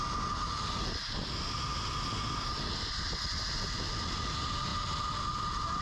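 Zipline trolley rolling along the steel cable at speed, a steady whine over a heavy rush of wind on the microphone.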